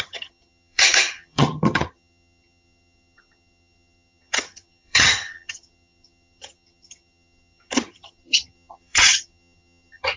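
Short, sharp pops and crackles from a plastic hexagon candy box and soft pink clay being handled: the clay is pressed out of the box and stretched by hand, giving separate snaps every second or so, the loudest near the end.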